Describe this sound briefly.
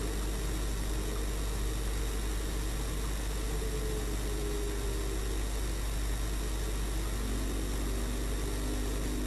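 Low, steady drone of a car's engine and road noise as picked up by a dashcam inside the cabin, with a faint hiss.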